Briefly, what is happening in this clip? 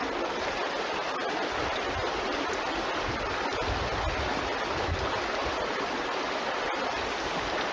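Small stream running over stones, a steady rushing babble of water.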